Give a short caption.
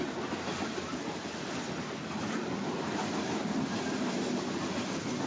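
Canadian National diesel locomotive approaching with its engine running, blowing its horn for the grade crossing.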